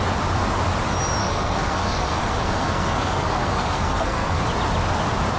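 Steady rushing outdoor background noise. A brief high whistle comes about a second in, and a few faint, high bird chirps follow a little later.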